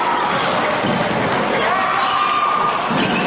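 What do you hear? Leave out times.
Live sound of a basketball game in a gym: a crowd talking and calling out the whole way through, with a basketball bouncing on the wooden court floor.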